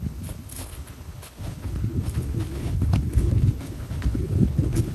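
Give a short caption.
Footsteps on dry, loose, freshly sown topsoil, an uneven run of soft low thuds with a few sharper knocks.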